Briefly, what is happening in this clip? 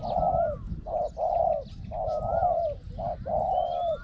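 Spotted doves cooing in long runs of short, deep repeated coos: a caged decoy dove calling to draw a wild dove to the trap. Small birds chirp higher above, over a low rumble.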